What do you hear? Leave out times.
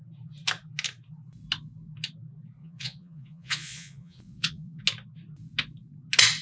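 Small magnetic balls clicking and snapping together as rows and sheets of them are handled and set onto a model: sharp single clicks and short rattling clatters at irregular moments, over a low steady hum.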